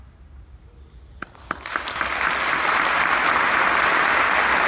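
Audience applause. After a quiet second or so, a few scattered claps come about one and a half seconds in, then quickly swell into full, steady clapping.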